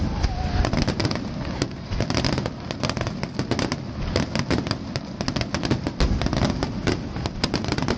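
A fireworks finale barrage: many shells bursting at once in rapid, overlapping bangs and crackles over a continuous low rumble.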